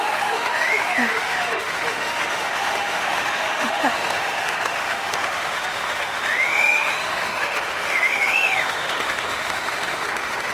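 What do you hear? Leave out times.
A large crowd applauding and cheering.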